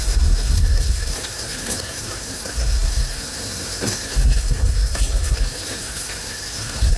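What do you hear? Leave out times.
Kitchen tap running into a stainless steel sink as a cured salmon fillet is rinsed under the stream to wash off the cure.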